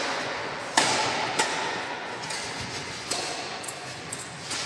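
Badminton rackets hitting a shuttlecock in a rally: a few sharp strikes a second or two apart, the loudest about a second in, each echoing in a large hall.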